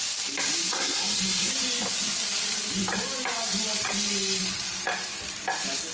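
Wooden spatula scraping and knocking against a frying pan as sautéed mushrooms and chicken are pushed out into a bowl, with irregular sharp knocks over the hot pan's sizzle, which fades away.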